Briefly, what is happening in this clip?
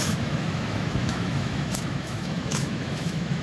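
Bamboo stems and undergrowth being cut with a knife: irregular sharp snaps, cracks and chops over a steady rustle of leaves and stalks.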